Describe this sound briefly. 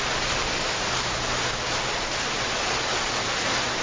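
Steady rushing hiss of a waterfall on a creek, water falling over rock.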